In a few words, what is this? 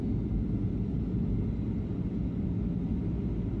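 airliner cabin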